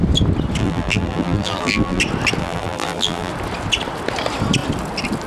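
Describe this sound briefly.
Tennis ball struck by rackets and bouncing on a hard court during a rally: a string of sharp pops at irregular intervals.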